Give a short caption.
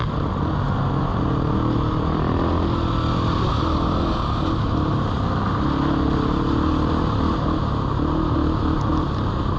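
Yamaha TT-R230 dirt bike's single-cylinder four-stroke engine, fitted with a Big Gun aftermarket exhaust, running on and off the throttle as the bike is ridden.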